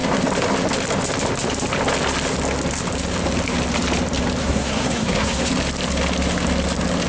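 Tracked excavator's diesel engine running steadily while its grapple crushes and twists the splintered butt of a felled Monterey cypress, with a dense crackle of breaking wood over the engine.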